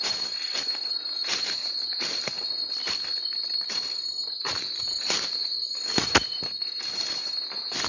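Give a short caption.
Steady high-pitched drone of forest insects.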